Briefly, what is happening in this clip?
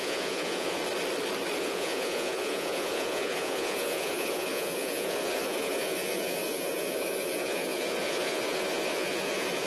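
Home-built turbocharger gas turbine engine running.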